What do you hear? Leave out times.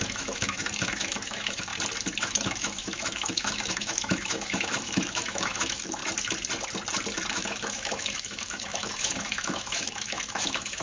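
Water running steadily into a large tub already full of water, a continuous splashing.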